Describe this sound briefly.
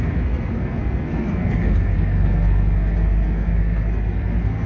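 Scania K230UB city bus heard from inside the passenger cabin while under way: a steady engine drone and road rumble.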